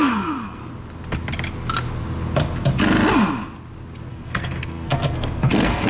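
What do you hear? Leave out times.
Air impact wrench taking the lug nuts off a car wheel.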